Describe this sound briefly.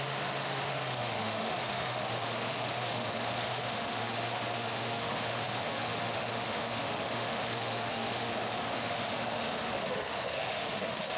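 Modified pulling tractor's multiple supercharged engines idling steadily.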